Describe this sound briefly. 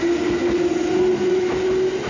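Kintetsu 2430-series and 2610-series electric train pulling into the station, with steady wheel and rail noise as the cars come alongside.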